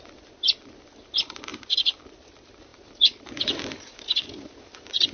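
Baby myna in the nest giving short, high chirps, singly or in quick pairs, about once or twice a second: the begging calls of a nestling waiting to be fed. Two longer bursts of rustling come about three and a half seconds in and near the end.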